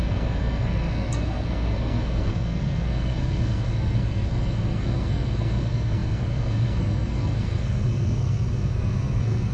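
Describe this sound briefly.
Lennox G51 gas furnace running with its burners lit and its inducer motor turning: a loud, steady low drone. With the burner box removed the flame stays lit, which the technician takes as a sign of a plugged combustion air intake.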